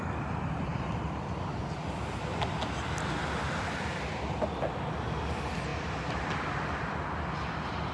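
Steady, low outdoor rumble of vehicle and street noise. A faint steady tone, likely the start of a siren, comes in near the end.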